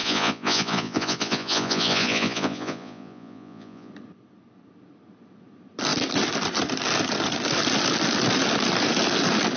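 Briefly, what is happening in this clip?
Clear plastic packaging crinkling and rustling as it is handled and opened. It comes in several bursts with quiet gaps between them.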